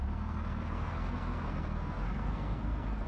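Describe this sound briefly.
Diesel engine of a DAF ten-wheeler dump truck, a heavy low rumble rising and falling as the truck creeps through a gateway into the yard.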